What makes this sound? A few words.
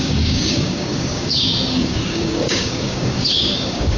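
bird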